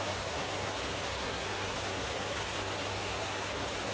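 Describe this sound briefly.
Steady rushing noise like fast-flowing floodwater.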